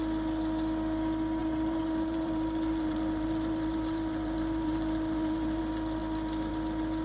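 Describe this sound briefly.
MultiOne compact loader's engine and hydraulics running steadily at working speed with a constant pitched hum, powering a finger bar hedge cutter.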